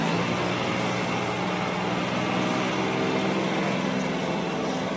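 Steady low motor hum at a fixed pitch, running evenly.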